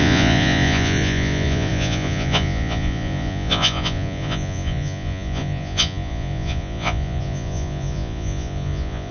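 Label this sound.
passing vehicle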